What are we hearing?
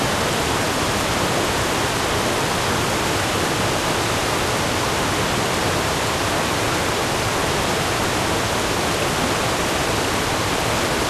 Waterfall / Dam / River in Suburbs
This is recorded at Droescher's Mill in Cranford NJ. The local dam used to power a waterwheel. The wheel is no longer in operation but it's still a nice relaxing spot. A little waterfall is in the foreground, a big waterfall (the dam) is in the background, and the sounds of traffic are audible faintly.
It can be played as a loop.
Zoom XYH-5 > Zoom F1 Field Recorder
ambient, creek, current, field-recording, loop, river, water, waterfall